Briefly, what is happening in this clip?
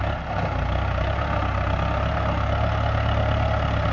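Ford 6610 tractor's four-cylinder diesel engine running steadily under load while pulling a disc plough through dry soil.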